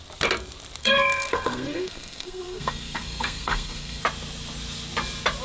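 French toast sizzling in a frying pan on a portable gas stove, with a wooden spatula or spoon clicking and scraping against the pan. A steady low hum joins about two and a half seconds in.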